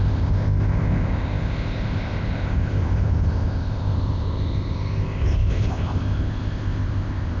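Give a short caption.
City street ambience with road traffic going by: a steady rumble and hiss, strongest low down.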